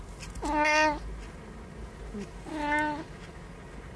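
A domestic cat meowing twice, about two seconds apart. Both are short, even-pitched meows, and the first is louder.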